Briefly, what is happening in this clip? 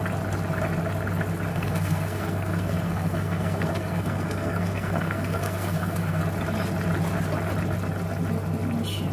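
Ladlefuls of chicken broth poured through a mesh strainer into a pan of sauce, with light clinks of the metal ladle, over pots simmering on a gas stove and a steady low hum.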